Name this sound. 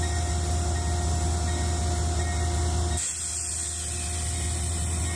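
diesel locomotive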